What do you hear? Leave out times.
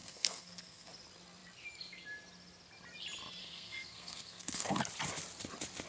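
A small dog and a large dog play-fighting on grass.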